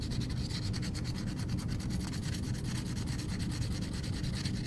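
320-grit sandpaper rubbed by hand back and forth across a small piece of metal, in quick, even strokes, several a second, that make a dry scratching hiss. This is the 320-grit stage, which replaces the coarser 220-grit scratches with finer ones.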